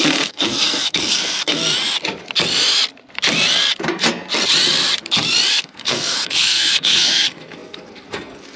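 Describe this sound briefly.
Cordless drill driving out sheet-metal screws from the top panel of a rooftop AC unit.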